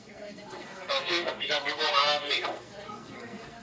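People talking, with one voice loud and close for about a second and a half, starting about a second in, over a low murmur of other voices.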